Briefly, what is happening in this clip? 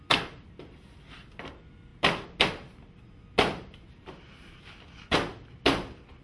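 About a dozen sharp, sudden knocks in irregular groups as stone veneer panels are fixed to a sheathed wall.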